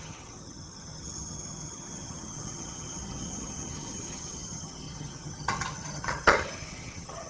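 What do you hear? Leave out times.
Steady high chirring of crickets.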